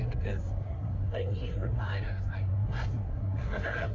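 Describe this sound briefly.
Conversation and laughter inside the cabin of a Mercedes-AMG GT S on the move, over the steady low drone of its engine and tyres at cruising speed.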